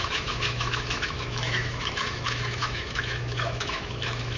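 Small silicone whisk stirring salted yeast water in a glass bowl to dissolve the salt: quick, light swishing strokes through the liquid with faint ticks against the glass.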